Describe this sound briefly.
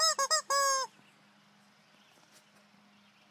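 A squeezed rubber chicken squawking: a rapid run of about six short squeals, each bending up and back down in pitch.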